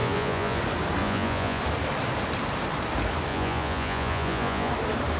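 Rain falling steadily.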